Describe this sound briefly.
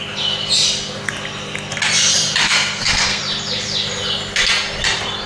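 Short high chirps from a caged white-rumped shama, repeated throughout, several sliding down in pitch. Rustling and sharp knocks come from the cage's mesh cover being handled, over a steady low hum.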